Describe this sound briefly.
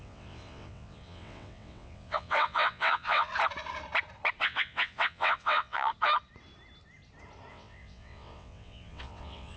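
Wild turkey toms gobbling.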